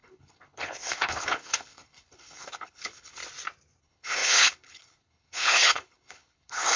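A sheet of paper rustles as it is handled, then is sliced three times, about a second apart, by a hawkbill pocketknife's carbon-steel blade. This is a paper-cutting test of the edge's sharpness.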